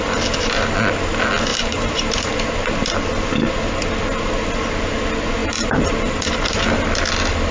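Light scattered taps, clicks and soft rustles of hands patting and handling a sheet of polymer clay on a ceramic tile, a small cluster of them about six seconds in.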